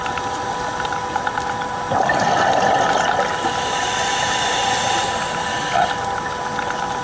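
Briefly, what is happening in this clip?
Scuba diver breathing through a regulator underwater.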